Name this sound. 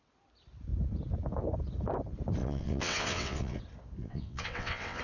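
bird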